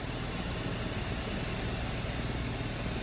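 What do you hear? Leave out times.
Helicopter rotor and engine running steadily, heard from inside the cabin as a loud, even low drone.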